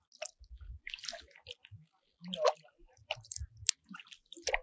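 Kayak paddle strokes: the blades dipping into calm water in a few uneven strokes, with drips and small splashes.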